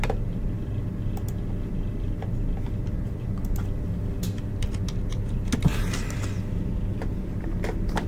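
Irregular keystrokes and clicks on a computer keyboard, with a steady low hum underneath.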